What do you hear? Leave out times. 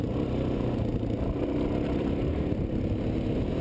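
Suzuki DR-Z400S single-cylinder four-stroke engine running under load as the bike rides a dirt trail, its pitch rising and falling with the throttle. It is heard through a helmet-mounted camera with a steady low rumble underneath.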